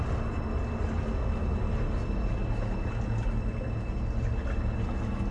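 Water rushing through a narrow rock tunnel: a loud, steady, low rumble, with a faint steady high tone over it.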